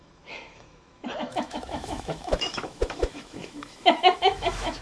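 A man and a woman laughing hard, in a string of short, uneven bursts that begins about a second in.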